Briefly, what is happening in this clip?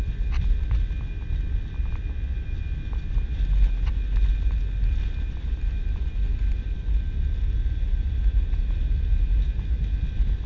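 Airbus A320 taxiing, heard from inside the cabin: a steady deep rumble from the engines and wheels, with a faint, even high engine whine over it and a few small clicks.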